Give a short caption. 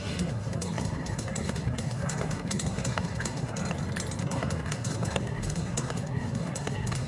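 Hand pump on a Coleman gasoline camp stove being worked stroke after stroke to pressurize the fuel tank, with faint clicks over a steady low rumble.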